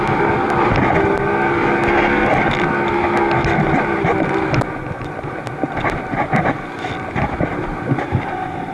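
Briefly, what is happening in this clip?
Thundercat racing inflatable's outboard motor running as the boat slams through swell, with sharp slaps of the hull and spray hitting.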